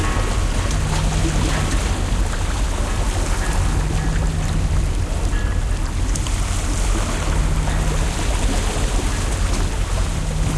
Waves med sloshy bell harbour sound low tide Saint John 190924
Light waves, bell and kind of humming from a bouy maybe a mile out, harbour. Stereo spaced EM172s.
bell, waves, harbour